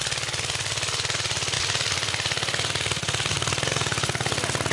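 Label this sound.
motorcycle engine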